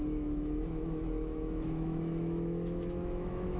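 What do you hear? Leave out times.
Mini Cooper S race car's engine heard from inside the stripped, roll-caged cabin, pulling hard under load.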